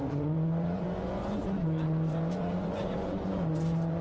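Renault Clio Williams rally car's 2.0-litre four-cylinder engine under hard acceleration, heard from inside the cabin. It revs up and drops sharply in pitch twice, about one and a half seconds in and again near the end, as it is shifted up through the gears.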